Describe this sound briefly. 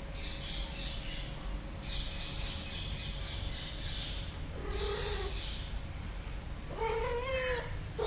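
Cats meowing: about five drawn-out meows, with a steady high chirring of crickets behind them.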